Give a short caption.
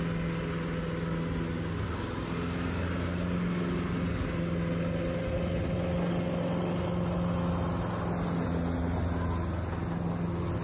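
Toro ProStripe 560 walk-behind rotary mower running steadily under load as it cuts Kentucky bluegrass very short, its engine a constant even hum.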